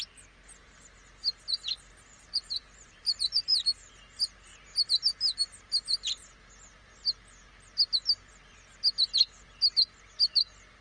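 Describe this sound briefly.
House finch nestlings begging at feeding time.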